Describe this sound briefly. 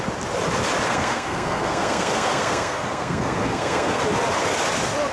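Sea water rushing and hissing past the hull of a sailing yacht under sail, the bow wave breaking, with wind buffeting the microphone.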